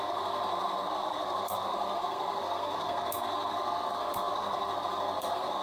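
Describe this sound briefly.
Steady engine idle sound from a scale RC truck's sound module, with faint scattered ticks.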